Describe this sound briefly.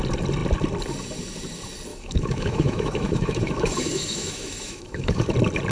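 Scuba diver breathing underwater through a regulator.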